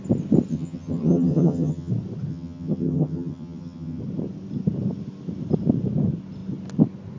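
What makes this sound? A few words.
lawn mower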